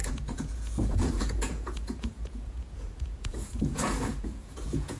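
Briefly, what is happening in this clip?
Light, irregular clicks and rustles of hands working close to the microphone, fingers fixing and smoothing hair.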